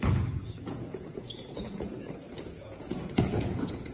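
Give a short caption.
Basketball bouncing on a hardwood gym floor in a reverberant hall, a few heavy thumps, with short high squeaks of sneakers on the floor and players' voices.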